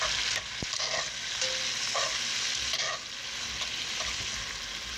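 Vegetables sizzling in hot oil in a cast-iron Dutch oven while a utensil stirs them, with scattered clicks and scrapes of the utensil against the pot. The sizzle drops a little about three seconds in.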